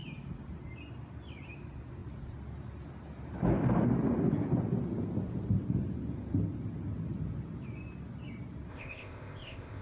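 A thunderclap: a sudden crack a little over three seconds in that rolls on and fades away over the next few seconds.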